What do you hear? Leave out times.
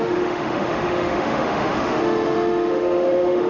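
Lamborghini Gallardo's V10 engine heard from inside the cabin at a steady cruise, holding a constant drone over tyre and road noise.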